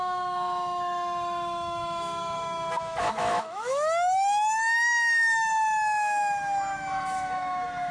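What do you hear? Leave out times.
Fire engine siren wailing: it winds up quickly to a high pitch.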